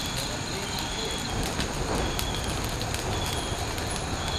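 Straw and cow-dung-cake bonfire crackling with scattered sharp pops, over a steady high chirping of insects.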